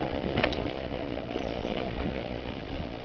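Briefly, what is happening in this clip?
Mountain bike riding over a rough dirt and gravel track: tyre rumble, rattling of the bike and wind on the action camera's microphone.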